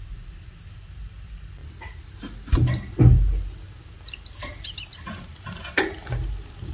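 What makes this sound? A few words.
canary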